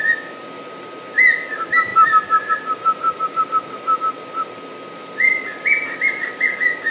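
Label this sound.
cockatiel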